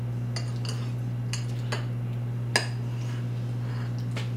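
Metal fork clicking and scraping against a ceramic baking dish as it digs into baked stuffed mushrooms: a few light, scattered clinks, the sharpest a little before three seconds in, over a steady low hum.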